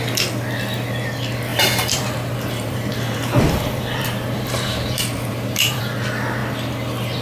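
A person eating by hand from steel dishware: several short sharp clicks and clinks of lips smacking and steel plate and tumbler being touched, over a steady low hum.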